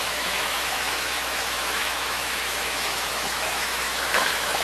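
Steady splashing hiss of water running into the koi tank of an aquaponic system. A few faint, short rising squeaks come near the end.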